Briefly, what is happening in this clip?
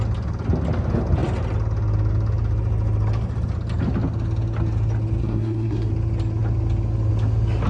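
Diesel engines of a JCB 3DX backhoe loader and a tractor running steadily, with several sharp clanks and knocks scattered through as the backhoe bucket digs earth and dumps it into the tractor's trolley.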